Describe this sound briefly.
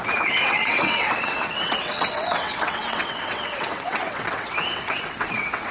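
Audience applauding and cheering, with high whoops and shouts over the clapping.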